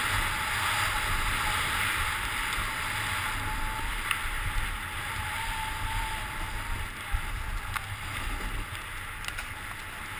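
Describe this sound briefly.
Steady hiss of skis gliding fast over groomed snow on a downhill run, with wind rumbling on the microphone.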